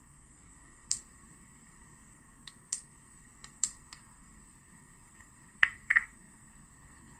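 Small sharp clicks and taps from handling a plastic lens demonstration kit: a few scattered single clicks, then a louder cluster of two or three taps about five and a half seconds in as a loose lens is set down on the board. A faint steady high-pitched hiss runs underneath.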